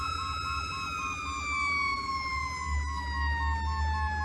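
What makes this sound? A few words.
siren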